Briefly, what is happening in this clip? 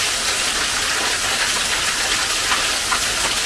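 Small waterfall: a thin stream pouring off a rock ledge and splashing onto rocks, making a steady hiss of falling water.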